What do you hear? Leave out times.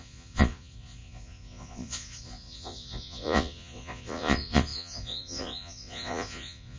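Small birds chirping in repeated short high phrases. Over them come sharp knocks and taps on a wooden cutting board, loudest in two clusters, as a garlic bulb is broken into cloves and a knife starts on a tomato.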